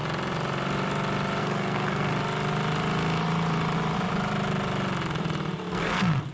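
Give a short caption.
Ducati Desmosedici GP5 990cc MotoGP V4 engine running loud at a high idle.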